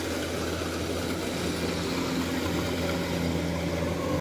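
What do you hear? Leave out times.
Kubota DC-105X rice combine harvester running under load as it cuts and threshes rice.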